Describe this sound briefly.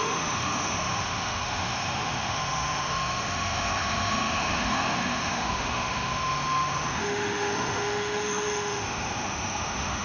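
Walkera Lama 400 electric RC helicopter in flight: a steady motor and rotor whine over a rushing of air, its pitch drifting slightly.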